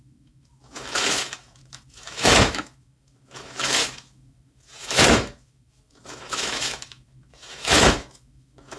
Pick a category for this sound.
Sound effects > Objects / House appliances